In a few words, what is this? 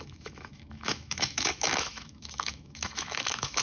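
plastic packaging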